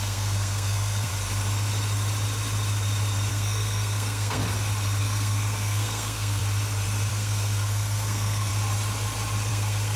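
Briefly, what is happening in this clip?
A 1969 Chevrolet K5 Blazer's carbureted engine idling steadily.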